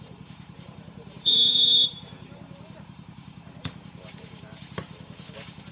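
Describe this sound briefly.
Outdoor volleyball match.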